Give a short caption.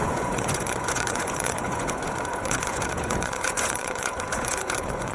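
Electric bike ridden fast on a paved path, heard from a camera mounted on the bike: wind rushing over the microphone and road vibration rattling through the mount, with a faint steady whine underneath.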